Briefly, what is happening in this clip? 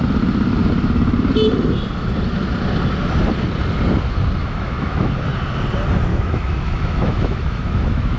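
Steady motorcycle riding noise in dense city traffic: the bike's running engine and rushing noise heard from the moving motorcycle, with surrounding motorbikes and autorickshaws and a few short high beeps from other vehicles.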